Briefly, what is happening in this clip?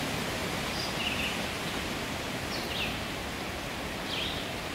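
Wind rustling through the leaves of a forest canopy, a steady hiss that slowly grows quieter.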